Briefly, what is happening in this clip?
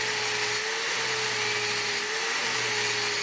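Electric angle grinder running with an abrasive disc against a wooden machete handle, shaping the wood.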